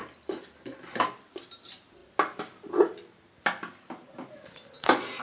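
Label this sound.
sewing machine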